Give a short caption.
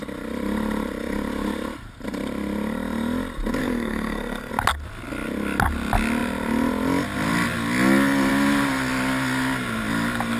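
Husqvarna TE 250 enduro motorcycle engine revving up and down over and over as the bike is ridden through snow.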